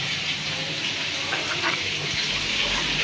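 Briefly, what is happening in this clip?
Steady hiss from the stove, with cooking oil heating in a pan over the burner.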